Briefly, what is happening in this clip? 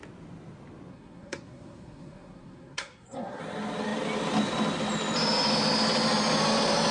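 Optimum B33 Pro Vario pillar drill: a few switch clicks.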